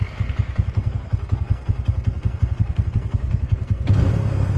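TVS Apache RTR 180's single-cylinder four-stroke engine running just after being started, a rapid train of exhaust pulses that gets louder about four seconds in. Its idle does not hold a steady rhythm and tends to over-rev, which the owner puts down to a worn, sticking carburettor slide and a possible valve or intake leak.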